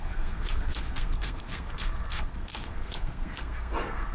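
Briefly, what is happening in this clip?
Small kitchen knife chopping onion on a wooden board.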